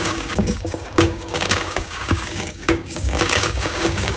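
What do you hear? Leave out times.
Dyed gym chalk blocks snapped and crushed between bare hands: a run of sharp cracks and dry crunching as the chalk crumbles into powder.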